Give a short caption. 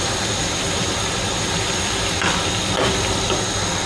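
Metal slotted spoon clinking against a saucepan.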